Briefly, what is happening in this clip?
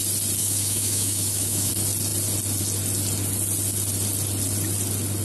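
Butter sizzling as it melts and foams in a nonstick frying pan, with a wooden spoon stirring it and now and then ticking against the pan. A steady low hum runs underneath.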